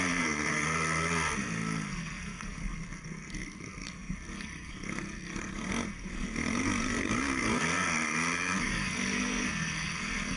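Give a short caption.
Dirt bike engine heard from on board, revving up hard through the gears several times and easing off in between as the rider throttles on and off around a motocross track.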